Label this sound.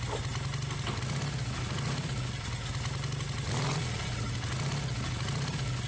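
motorcycle engine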